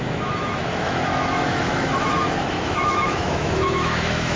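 Hino 500 diesel tractor unit running as it drives past hauling a container trailer, over steady road traffic noise.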